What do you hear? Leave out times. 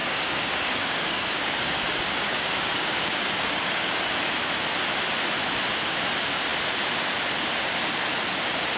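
The Seven Sisters waterfalls: many streams of water pouring down a steep rock face close by, making a steady, even rushing.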